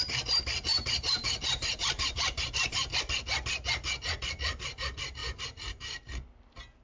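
Hand hacksaw cutting metal in rapid, even strokes to rough out a replacement part. A ringing tone from the blade and workpiece slides steadily down in pitch as the cut goes on. The sawing stops about six seconds in, leaving a few faint clicks.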